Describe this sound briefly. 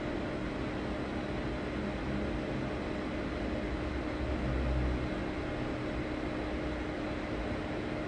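Steady machine hum and hiss, with a constant low tone and fainter higher tones, unchanging throughout.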